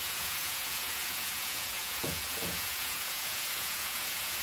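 Chopped onions and tomatoes sizzling steadily in a non-stick frying pan as a spatula stirs them.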